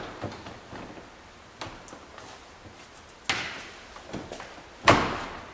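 Plastic engine splash pan knocking and rattling against the car's underbody as it is pushed up and its tabs are seated, with a few scattered knocks and one sharp, loudest knock near the end.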